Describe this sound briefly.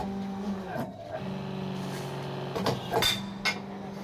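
The electric motor and hydraulic pump of a fly ash brick press hum steadily, with sharp metal clanks and knocks as the press lever is worked and mix is loaded.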